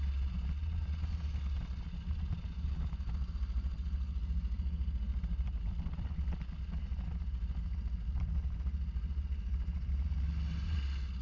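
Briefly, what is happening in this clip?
Suzuki DR800 Big's big single-cylinder four-stroke engine running as the bike is ridden over a dirt track, the throttle shifting a little without big revs.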